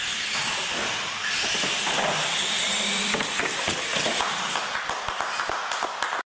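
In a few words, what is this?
R/C monster truck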